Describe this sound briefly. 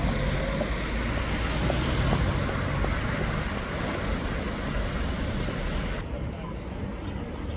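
City street traffic noise: a steady rumble of passing cars and engines.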